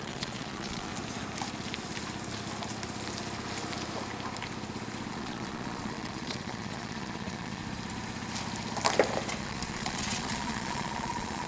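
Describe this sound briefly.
Trolleybus running in street traffic.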